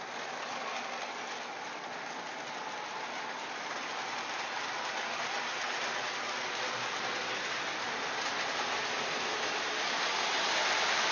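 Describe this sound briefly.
Two coupled Lionel ALCO diesel locomotive units from the 1960s running on three-rail O-gauge track.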